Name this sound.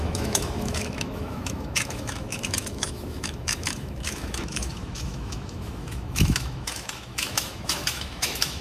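elevator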